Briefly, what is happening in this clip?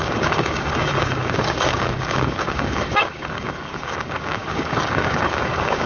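Motorcycle engine running as it is ridden, its low note rising and falling slightly over a steady rush of noise.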